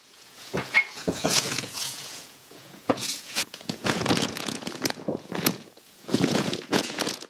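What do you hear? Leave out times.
Large plastic sacks being handled and shifted: repeated crinkling and rustling of the plastic in irregular bursts, with a few knocks as they are set down.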